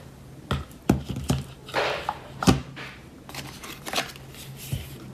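Hands handling an iPhone 14 Pro Max's cardboard box and its paper document envelope: a run of light clicks and taps, a brief rustle of card, and one sharper tap a little under three seconds in, the loudest sound.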